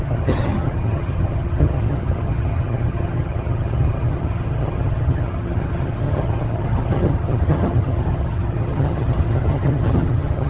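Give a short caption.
An R68A subway car running along the track, heard from inside the car: a steady low rumble of wheels and running gear.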